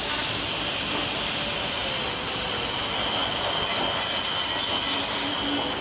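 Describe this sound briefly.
Demolition work with heavy machinery: metal squealing and scraping over the running of the machines, louder for the first two-thirds.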